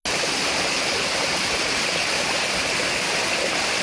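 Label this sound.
stream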